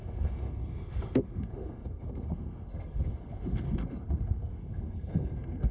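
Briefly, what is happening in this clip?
Wind buffeting the microphone on an open boat, a steady low rumble, with scattered sharp knocks and clicks from gear being handled on the boat.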